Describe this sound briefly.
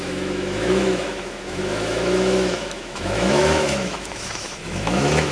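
Jeep Renegade's engine revving up and down in repeated throttle blips as it crawls over rock ledges, with tyres clattering and scraping on the stone.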